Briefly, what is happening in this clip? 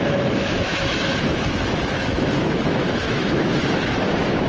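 Intercity passenger train hauled by an EU07 electric locomotive passing close by: a loud, steady rush of coaches and wheels running on the rails.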